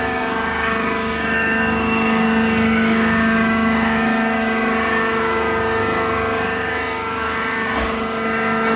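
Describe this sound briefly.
Hydraulic power unit of a wood shavings baler, its electric motor and pump running with a steady, even hum.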